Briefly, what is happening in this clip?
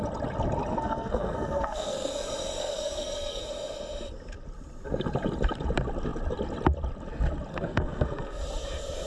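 Scuba diver breathing through a regulator underwater.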